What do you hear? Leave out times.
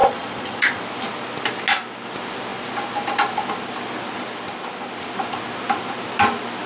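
Irregular light clicks and ticks of a screwdriver, terminal screws and wire on a water pump pressure switch as a wire is fastened, over a faint steady hum.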